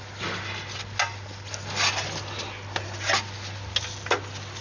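Light plastic clicks and rubbing as a Porsche 911's front brake pad wear sensor connector is unplugged and its wire handled. There is a sharp click about a second in, then a few softer ones, over a steady low hum.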